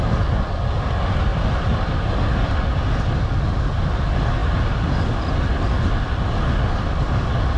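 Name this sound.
wind noise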